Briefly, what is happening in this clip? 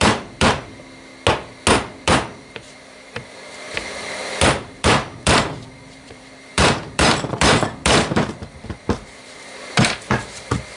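Hammer striking a 30 mm socket set on a bearing's outer race, driving the bearing into a plastic snowmobile bogie wheel.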